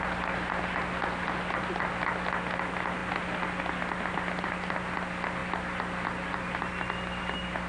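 Audience applauding, with distinct claps about four a second that die away about two-thirds of the way through. A steady electrical hum runs underneath.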